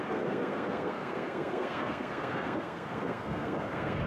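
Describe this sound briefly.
Jet engines of a Boeing 737-800 (CFM56-7B turbofans) at takeoff power during the takeoff roll: a steady rumble, swelling a little.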